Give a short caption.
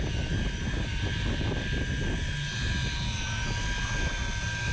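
A motor running steadily: a low rumble with two high, steady whining tones on top.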